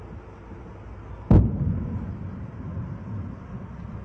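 A Kh-101 cruise missile exploding in the city: one sharp boom about one and a half seconds in, followed by a low rumble that trails off over a couple of seconds.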